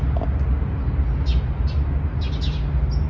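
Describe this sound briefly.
Small songbirds chirping: short high notes scattered through.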